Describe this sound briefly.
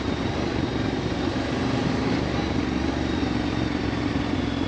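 Off-road motorcycle engine running while riding along a dirt track.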